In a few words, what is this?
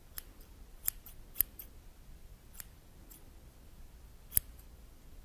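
ASMR snipping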